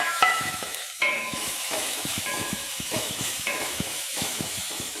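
A tempering of onions, garlic, chillies and freshly added curry leaves sizzling in hot coconut oil in a metal pan. A wooden spatula stirs it, scraping and knocking on the pan, with a few short ringing clinks.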